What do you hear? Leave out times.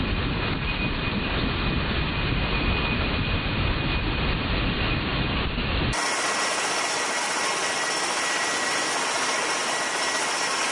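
MV-22B Osprey tiltrotor engines and rotors running: a loud, steady noise.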